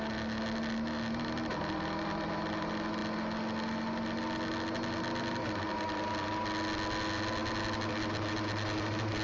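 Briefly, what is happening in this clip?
In-car sound of a touring race car's engine under full throttle, pulling up through the gears along a straight.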